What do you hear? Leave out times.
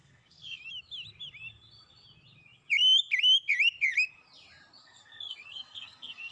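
Oriental magpie-robin singing.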